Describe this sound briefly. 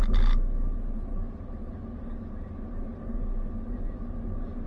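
Car driving at road speed, heard from inside the cab: a steady low rumble of tyres and engine with a faint steady whine.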